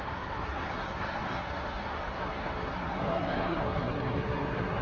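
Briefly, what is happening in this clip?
Jet airliner noise.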